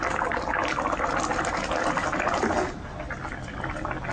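Pork green curry in coconut milk simmering in a pan, bubbling with many small pops and crackles that ease off after about three seconds.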